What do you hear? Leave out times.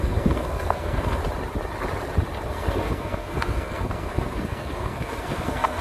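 A car driving over a rough, potholed road, heard from inside: a steady low road-and-engine rumble with scattered knocks.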